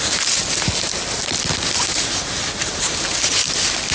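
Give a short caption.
A hand picking mushrooms from moss and pine-needle litter: rustling and soft crackling of moss, needles and twigs, with scattered small snaps and clicks as stems are pulled.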